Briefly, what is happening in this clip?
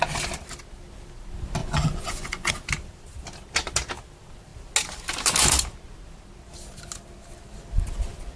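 Scattered handling noises of laptop parts being moved on a workbench: light rustles and small plastic clicks in short clusters.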